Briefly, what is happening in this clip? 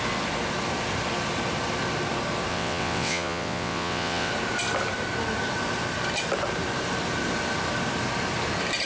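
Royal Master TG-12x4 centerless grinder thrufeed grinding carbide parts on a diamond wheel: a steady grinding hiss mixed with splashing coolant and a faint steady whine.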